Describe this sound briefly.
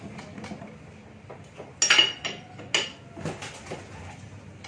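Steel wrenches clinking against the scooter's CVT pulley nut and surrounding metal parts as the nut is worked loose with two spanners: a scattering of separate sharp metallic clinks.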